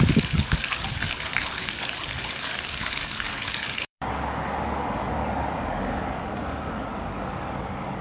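Small garden fountain jet splashing onto a boulder and into a pond. It cuts off abruptly about four seconds in, giving way to a steady, softer hum of street traffic.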